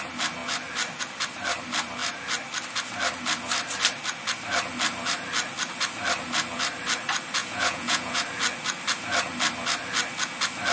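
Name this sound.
scratching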